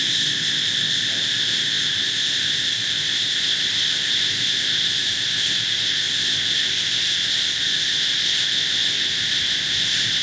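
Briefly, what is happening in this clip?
Steady insect chorus: an unbroken high-pitched drone that holds the same level, with no breaks or pulses.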